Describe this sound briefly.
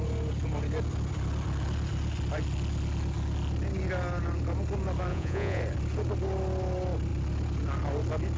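Honda CB750K4's air-cooled inline-four engine idling steadily and loudly.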